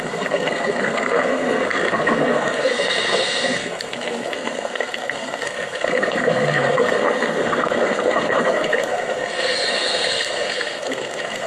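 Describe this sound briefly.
Underwater sound on a scuba dive: a diver breathing through a regulator.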